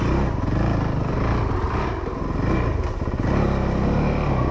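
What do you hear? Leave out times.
Honda CRF450L's single-cylinder four-stroke engine running as the dirt bike is ridden over a rough trail, its note rising and falling again and again with the throttle. A few sharp knocks come through.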